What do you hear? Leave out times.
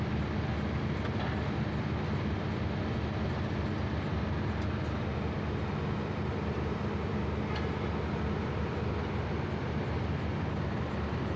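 Large bus engines idling close by, a steady low running.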